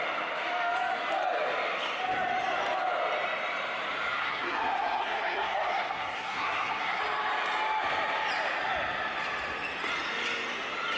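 Echoing sound of a badminton match in a big gym: voices and shouts from players and teams, with sharp racket hits on the shuttlecock and thuds of shoes on the wooden court floor.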